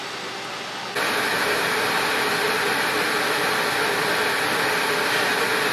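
Steady outdoor street ambience, an even wash of noise like distant traffic, with no single sound standing out. It jumps louder a little over half a second in and then holds steady.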